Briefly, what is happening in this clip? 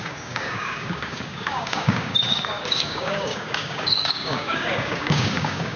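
Table tennis balls clicking off bats and tables in rallies, at this and neighbouring tables, amid the chatter of voices in the hall.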